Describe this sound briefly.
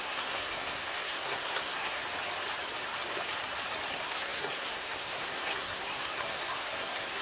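Shallow stream trickling and splashing over rocks, a steady rush of running water.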